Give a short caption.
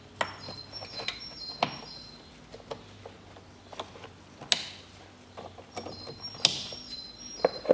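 Hands working plastic wiring connectors and plastic parts in a car's engine bay make scattered clicks, taps and knocks.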